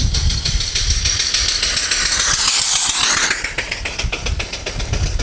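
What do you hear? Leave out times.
Home-built steam motorcycle's steam engine running under way: rapid, even exhaust chuffs with a loud hiss of steam.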